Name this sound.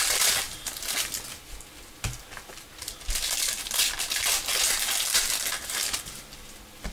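card pack wrapper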